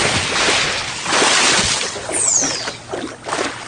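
Water splashing and churning, with a swell about one and a half seconds in and a short high falling whistle just after, then fading away.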